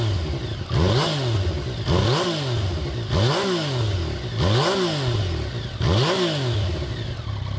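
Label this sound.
motorcycle engine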